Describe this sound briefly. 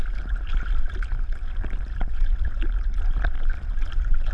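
Lake water sloshing and splashing around a swimming dog, heard from a camera strapped to its back, with irregular splashes over a steady low rumble.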